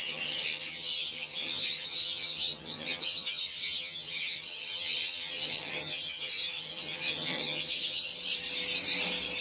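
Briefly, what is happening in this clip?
Rosy-faced lovebirds calling.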